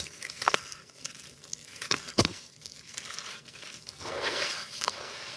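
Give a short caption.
Soaked black concrete crumbled and squeezed by hand over a tub of water: gritty crunching and sharp crackles as chunks break, with water sloshing and pieces splashing into it.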